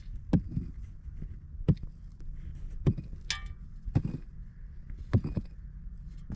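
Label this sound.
impacts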